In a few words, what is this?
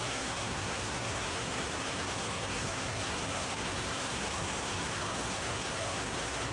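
rushing water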